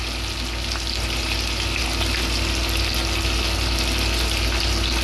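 Mahi mahi steaks frying in butter and olive oil in a stainless steel skillet: a steady sizzle with many small scattered crackles and pops.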